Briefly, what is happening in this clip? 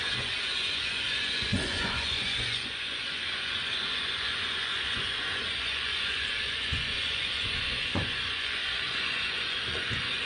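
Loud, steady hiss of compressed air escaping from a semi-trailer's air brake line as the air hose is uncoupled from the tractor unit.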